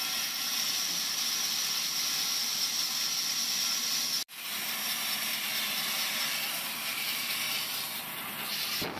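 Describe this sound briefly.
Vertical band saw running and ripping a long wooden plank lengthwise, a steady hiss of the blade cutting through the wood.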